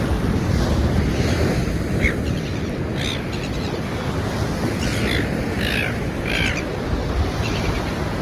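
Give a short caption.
Surf washing on an open beach, with wind, steady throughout.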